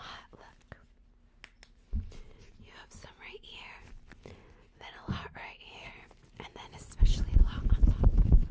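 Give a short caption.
Soft whispering close to a microphone.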